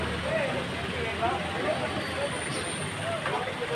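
Street noise with a vehicle engine running at a steady level, over scattered voices of people nearby.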